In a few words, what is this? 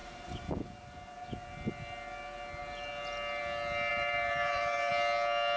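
civil defense siren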